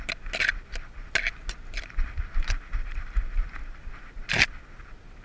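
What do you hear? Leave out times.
Handling and rubbing noise from a camera strapped to a trotting dog: a steady muffled hiss and low bumping, broken by sharp clicks and clinks.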